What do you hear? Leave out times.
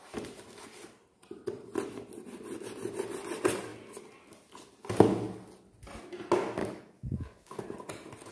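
A blade slicing through packing tape and cardboard on a shipping box: stretches of scraping with several sharper, louder strokes.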